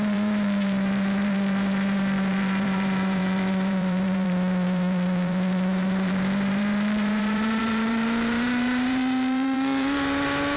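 Motorcycle engine running hard in second gear from the rider's onboard camera, its note sagging slightly through a slow corner and rising again as the bike accelerates out, over steady wind rush on the microphone.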